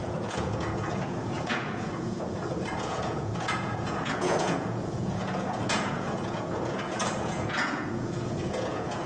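Irregular knocks and clanks, about one every second or so, as a wooden pole is jabbed against the anchor chain and steelwork to work a twist out of the chain. Under them runs a steady ship's machinery hum.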